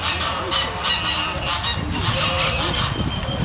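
A flock of birds calling, many short calls overlapping without a break.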